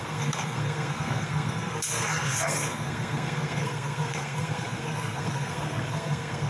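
Steady low hum, with a few brief scrapes of a steel spatula stirring simmering saag curry in a kadhai.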